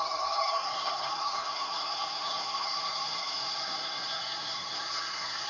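3040 desktop CNC router milling a circular groove in aluminium plate with a small end mill: a steady high spindle whine mixed with the cutting noise, plus fainter tones that glide up and down as the machine moves along the curve.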